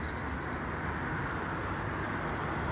Contención Island Day 46 inner northeast - Walking to the sounds of Contención Island Day 46 Friday February 19th
The Drive West Avenue Moorfield Moor Road South
Roadworks stop/start the traffic
A steady drift of people
from the coffee van
Rooftops of moss-grown tiles
A cupola
pagoda style
with a weathervane